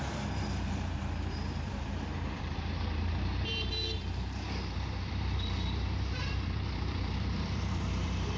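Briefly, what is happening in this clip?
Diesel engine of an ACE Hydra pick-and-carry crane running steadily as the crane moves off.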